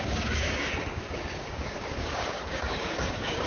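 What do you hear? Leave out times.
Freight train of loaded covered hopper cars rolling past at close range: a steady rumble of steel wheels with repeated clicks as the wheels cross rail joints.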